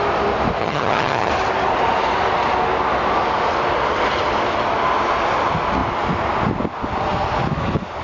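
Steady vehicle noise, becoming more uneven in the last few seconds.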